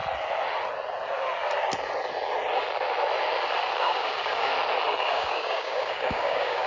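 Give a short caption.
Steady static hiss from a NOAA weather alert radio's speaker, an even rushing noise with no voice on the channel, broken only by a couple of faint clicks.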